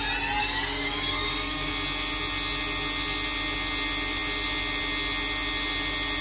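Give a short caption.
Studer S25 CNC grinding machine running with a steady mechanical hum.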